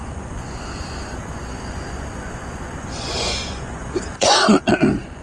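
A man coughing twice, two short harsh bursts about four seconds in, over steady low background noise.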